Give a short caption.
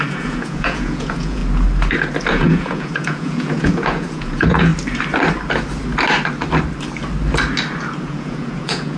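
Irregular small clicks and knocks of hands handling cables and parts inside a homemade tennis ball machine.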